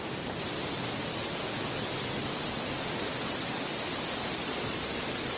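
Steady rush of water from a waterfall and a shallow stream running over rocks, an even hiss that does not change.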